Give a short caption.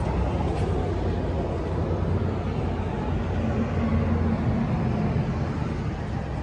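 Engine of a 1935 Ford sedan idling steadily, heard close up at the open engine bay.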